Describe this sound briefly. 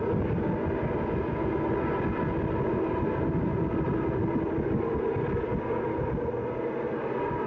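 Distant Southern Pacific diesel locomotives working upgrade with a long freight train: a steady engine drone with a few held tones over a low rumble.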